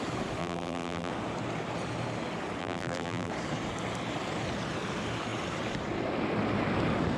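Steady rushing noise of wind and water, with a faint low hum underneath, growing a little louder near the end.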